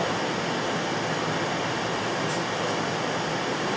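Steady room tone in a small hall: an even hiss with a faint low hum, and a faint short rustle about two and a half seconds in.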